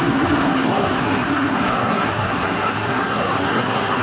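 Countertop blender motor running steadily and loudly, chopping and pureeing chunks of beetroot and carrot in liquid.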